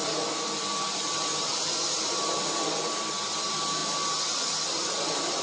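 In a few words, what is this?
vacuum cleaner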